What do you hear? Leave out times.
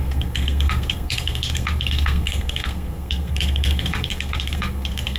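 Wilba.tech Thermal 60% mechanical keyboard typed on steadily, a dense run of keystrokes. It has lubed and filmed Gateron Ink Black linear switches in a polished anodised aluminium plate, with EPBT keycaps.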